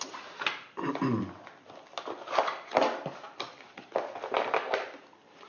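Cardboard box and paper packaging being handled: irregular rustling, scraping and light knocks as the instruction manual and a cardboard insert are lifted and moved.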